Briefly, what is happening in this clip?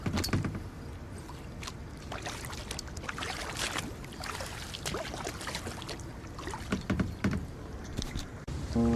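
Kayak paddle strokes swishing and splashing in the river water at an irregular pace, a few strokes louder than the rest.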